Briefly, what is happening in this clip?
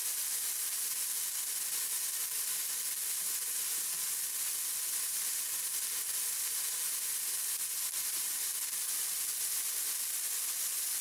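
Diced pig heart and onion sizzling steadily as they fry in a nonstick pan.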